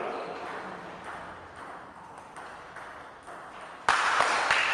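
Table tennis balls clicking off bats and tables, with a few faint taps in a quieter stretch. About four seconds in comes a sudden louder stretch of noise with several sharp clicks.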